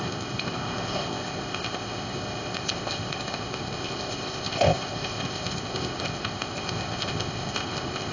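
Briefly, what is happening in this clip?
Scattered clicks and knocks of handling: a tennis racket frame and small tools being moved about and set down on a cutting mat.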